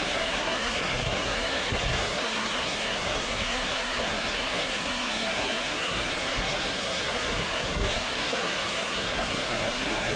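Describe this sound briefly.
Water pouring over a small river weir.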